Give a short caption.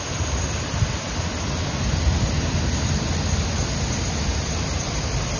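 A chorus of cicadas singing in the trees, a steady high-pitched drone, over a low rumble of wind on the microphone.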